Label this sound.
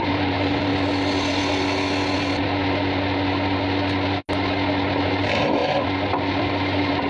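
wood lathe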